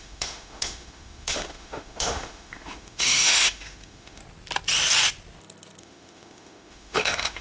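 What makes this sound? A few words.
ratchet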